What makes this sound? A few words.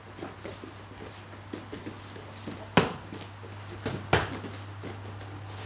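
mitt strikes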